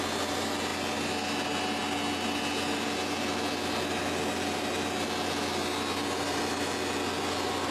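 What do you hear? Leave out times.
Loud, steady drone of a squid-fishing vessel's onboard machinery, a constant low hum under an even hiss of running engine and fans.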